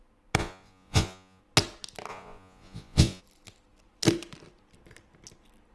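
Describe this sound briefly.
Hardened caramelized pecan topping cracking.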